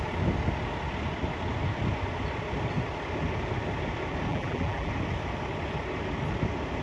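Fire apparatus diesel engines idling in the station bays, a steady low rumble.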